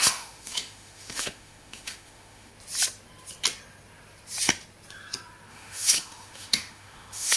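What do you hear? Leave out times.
A Magic.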